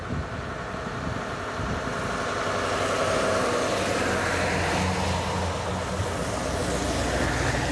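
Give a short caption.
Heavy lorries driving past one after another, among them a Scania R580 with its V8 diesel, their engines running steadily. Tyre and air hiss swells as each one goes by, about four passes.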